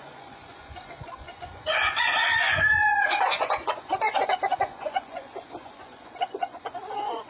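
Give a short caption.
Gamecocks crowing in their pens.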